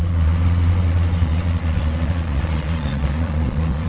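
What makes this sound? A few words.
bulldozer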